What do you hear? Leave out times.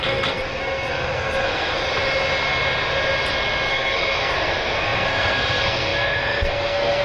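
Boeing 717's two rear-mounted Rolls-Royce BR715 turbofans whine steadily at low power.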